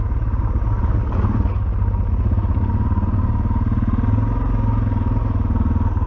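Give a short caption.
Dirt bike engine running steadily under way on a trail, heard loud and close from the riding bike.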